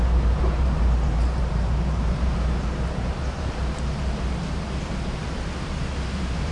菜園溼地公園, Magong City - Wetland Park
In the Wetland Park, Traffic Sound, Birds singing, Forest
Zoom H6 +Rode NT4
23 October 2014, 11:16